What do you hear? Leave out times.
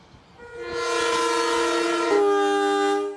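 Train horns from several different trains (a Metro-North commuter train, NJ Transit light rail, a New York City subway train) sounding in turn, each a short blast or two in its own pitch, sounded as a coordinated salute.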